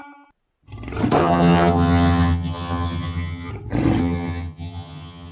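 A lion roaring. It starts suddenly about half a second in and is loudest for about half a second. It then carries on deep and lower, and swells again about three and a half seconds in.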